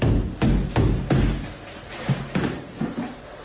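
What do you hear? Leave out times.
Hard knocks from kitchen containers and groceries being handled on the counter.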